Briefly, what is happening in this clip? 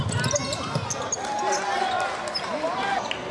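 A basketball bouncing on a hardwood gym floor during play, with many indistinct voices of players and spectators talking and calling out.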